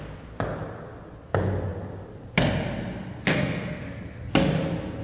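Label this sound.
footsteps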